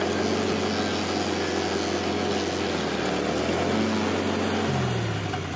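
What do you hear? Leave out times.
Tracked stump grinder's engine running under load while its cutter wheel grinds out a golden cane palm stump in soil, with a broad grinding noise.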